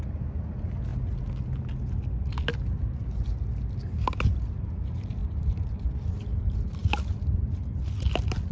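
Young Japanese knotweed stems snapped off by hand: several separate crisp snaps, the loudest about four seconds in, and two in quick succession near the end.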